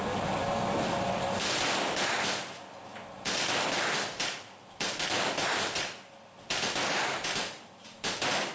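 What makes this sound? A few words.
rifle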